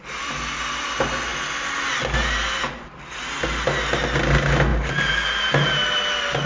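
Cordless drill driving wood screws into a wooden table-leg bracket. It runs in two long bursts with a brief pause about three seconds in, and the motor whine shows plainly in the second run.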